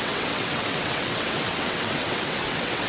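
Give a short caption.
A large waterfall's steady rush of water pouring over a wide rock ledge into the pool below.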